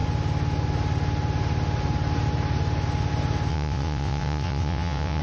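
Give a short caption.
Ski boat's engine running steadily at towing speed, heard from on board, with water rushing past the hull and wake.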